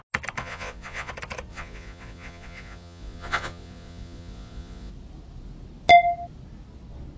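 Typing on a computer keyboard: quick clattering keystrokes for about three seconds, then a couple more clicks, followed about five and a half seconds in by a single short bright ding that rings briefly.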